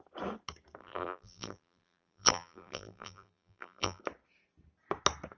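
Utensil mashing avocado in a bowl: irregular clinks of the utensil against the bowl with short scraping sounds between them.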